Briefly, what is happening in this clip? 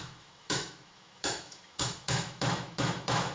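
Hammer blows on the hinge side of a door, near the top.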